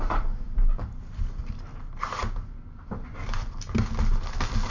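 Trading-card packaging being handled and torn open: crinkling and tearing of wrapper and cardboard, with a few sharp clicks, busiest in the last two seconds.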